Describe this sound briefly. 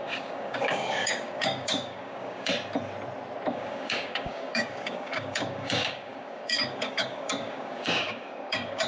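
Irregular sharp metallic clicks and clacks as a Yamaha G2 golf cart engine, rocker cover off, is turned over by hand and its valve gear and tools are handled, over a steady low hum.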